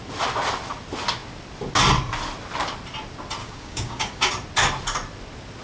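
Timber dome frame panels being handled and fitted together: a series of wooden knocks and clatters, the loudest a little over one and a half seconds in and another strong one about four and a half seconds in, with lighter taps between.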